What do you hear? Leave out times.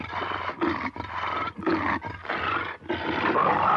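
Wild-sounding animal vocalizations, from a night recording presented as Sasquatch calls.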